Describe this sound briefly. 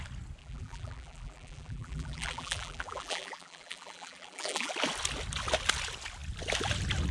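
Water splashing as a hooked striped bass thrashes at the surface close alongside, in several spells, with gusts of wind rumbling on the microphone.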